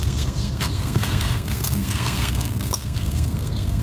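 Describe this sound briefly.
Dry, gritty sand-and-dirt block crumbled between the hands, a steady gritty crunching with falling grains and small crackles.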